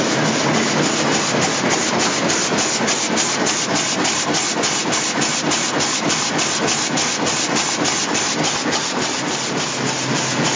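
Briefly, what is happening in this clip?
EPS cup printing machine running.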